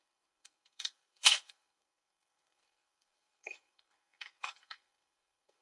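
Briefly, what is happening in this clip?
Abrasive rubbing strokes on wood, worked by hand.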